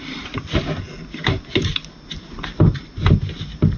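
Irregular clicks and knocks of a TACKLIFE DRS01A reciprocating saw's tool-free blade clamp being twisted open while a saw blade is worked into it, with one sharper knock near the middle.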